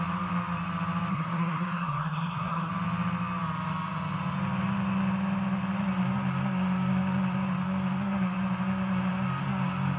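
DJI Phantom 2 quadcopter's electric motors and propellers in flight, a steady whirring hum that wavers slightly in pitch, picked up close by a GoPro strapped to the drone's body.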